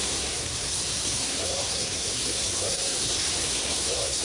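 Intense rain squall: heavy rain falling steadily, a constant even hiss with a low rumble beneath it.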